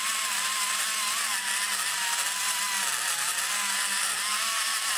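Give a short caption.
Die grinder running steadily with a long-shank burr cutting a trench into the floor of a big-block Chevy cylinder head's exhaust port. Its whine wavers slightly in pitch as the burr bites and eases.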